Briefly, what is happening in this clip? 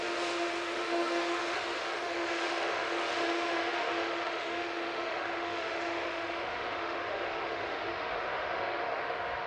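Jet engines of a four-engined Boeing 747-400 running loud as the airliner rolls along the runway past, a rushing roar with a whine that falls slowly in pitch.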